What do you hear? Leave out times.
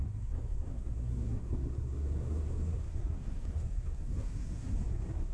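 BMW motorcycle engine running at low road speed, heard from the rider's seat with wind on the microphone.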